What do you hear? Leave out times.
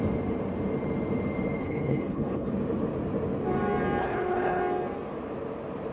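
Electric commuter train running, heard from inside the carriage: a steady hum and rumble.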